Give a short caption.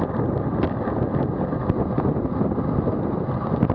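Steady wind and road noise on a bicycle-mounted action camera: wind rushing over the microphone and tyres running on tarmac, with scattered knocks from bumps in the road.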